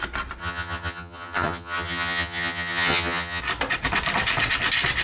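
A knife blade sawing through a plaster-bandage crust over Styrodur foam, making a fast run of short rasping, scratching strokes. The strokes grow denser and louder from about halfway in, and there is a sharp click about one and a half seconds in.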